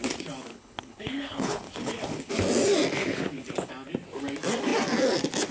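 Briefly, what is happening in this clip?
Zipper on a hard-shell drone carry case being pulled open around its edge in a series of uneven strokes.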